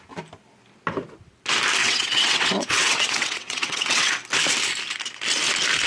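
Clear plastic polybags full of plastic building bricks crinkling as they are handled, starting about one and a half seconds in after a near-quiet stretch with a small click.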